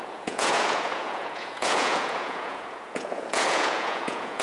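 Aerial firework shells bursting overhead: a series of sharp bangs, about one a second with a couple of smaller pops between, each dying away slowly.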